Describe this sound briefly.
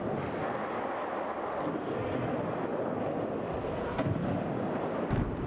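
BMX bike tyres rolling across skatepark ramps and floor as a steady rumbling hiss.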